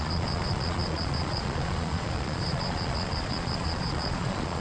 桃米溪, 埔里鎮桃米里 - streams and Insect sounds
sound of water streams, Insect sounds
Zoom H2n MS+XY